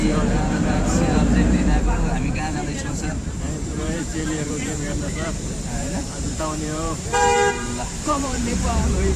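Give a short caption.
Engine and road rumble inside a moving van.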